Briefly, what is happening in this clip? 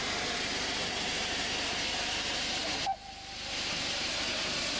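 Steam locomotive blowing off a steady, loud hiss of steam.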